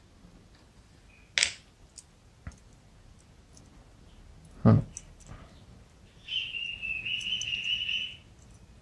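Small metal lock parts and a metal tool being handled: a sharp click about one and a half seconds in, a heavier knock about five seconds in, then a high scraping squeak lasting about two seconds.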